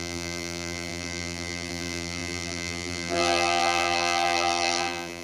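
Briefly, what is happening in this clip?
Grade-crossing bell ringing steadily as a BNSF diesel freight locomotive approaches. The locomotive sounds its multi-chime air horn in the crossing pattern.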